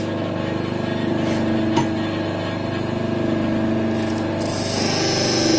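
Bench grinder running steadily with a spinning paper wheel impregnated with 0.5-micron diamonds, honing a knife edge. A high hiss of the blade on the wheel stops just after the start and returns near the end, with one light click about 2 seconds in while the knife is off the wheel.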